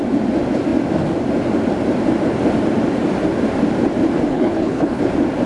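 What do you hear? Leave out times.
Konstal 105N tram running along the track, heard from inside the passenger compartment: a steady rumble of wheels on rail.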